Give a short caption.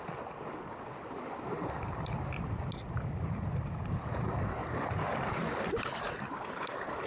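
Wind buffeting the microphone over sea water lapping, with a few sharp clicks scattered through.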